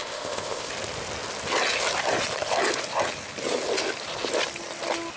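Melted ghee poured into a clay pot of prawn masala, with a steady hiss. About one and a half seconds in, a wooden spatula starts stirring and scraping through the thick masala against the clay pot in about five strokes.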